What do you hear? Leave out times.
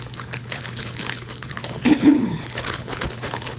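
Irregular rustling and crinkling handling noises from kitchen work with the flour dredge.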